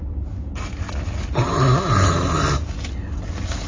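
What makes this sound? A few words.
woman groan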